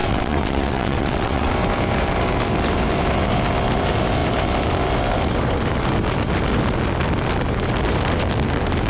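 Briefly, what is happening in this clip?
ATV engine running steadily under way on a sandy track, largely covered by heavy wind rumble on the microphone.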